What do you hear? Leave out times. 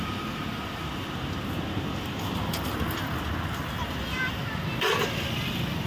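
Roadside street ambience.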